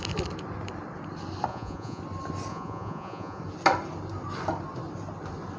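A spatula working a flatbread on a flat griddle: light scrapes and clicks, with one sharp clack about three and a half seconds in, over a steady low hiss.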